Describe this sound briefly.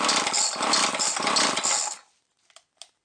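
Homelite XL 26.2cc two-stroke chainsaw engine being pull-started in three runs of quick, repeated pulls on the recoil starter cord, separated by short pauses; the engine turns over but never fires, because it has no spark plug in it.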